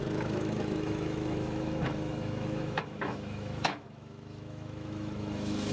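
A small engine drones steadily in the background while metal barbecue grill grates are set down on a gas grill with a few sharp clanks, the loudest about four seconds in. Near the end, aluminium foil crinkles.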